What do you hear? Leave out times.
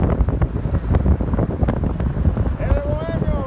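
Wind rushing over the microphone at a car's side window, with road rumble from the moving car.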